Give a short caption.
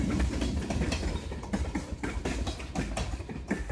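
Freight train of railroad tank cars rolling past, loud and steady: a low rumble with the steel wheels clicking rhythmically over the rail joints.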